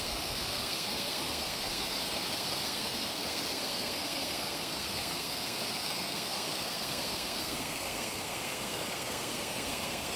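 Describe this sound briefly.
Fast floodwater rushing across a submerged road, a steady, loud rush of water.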